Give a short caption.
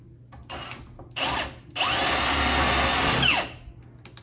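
A heavier-duty power drill bores a large bit through a cabinet panel. It runs in a few short bursts.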